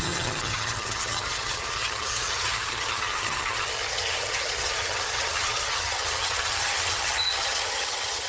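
Sliced king oyster mushrooms, onion and green onion sizzling steadily in a soy and oyster-sauce glaze in a frying pan as they are stirred with a silicone spatula.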